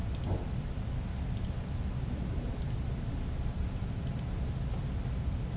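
Computer mouse clicking about five times, spaced a second or so apart, each a quick double click of press and release. The clicks place points around an outline being digitized. A low steady room hum runs underneath.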